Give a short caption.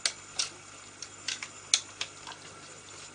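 Sparse small clicks and taps of a screwdriver, screws and plastic parts as the drive mechanism of a Unitra M8047 cassette deck is unscrewed and taken apart by hand.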